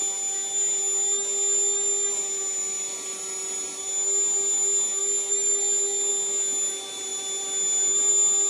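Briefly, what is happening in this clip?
Bergmann 2-in-1 12-volt car vacuum cleaner running steadily while sucking sand and crushed leaves off a carpet car mat. Its motor gives a constant hum with a thin high whine above it.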